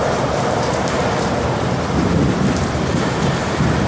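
Recorded thunderstorm ambience: a steady hiss of rain with low rumbling thunder underneath.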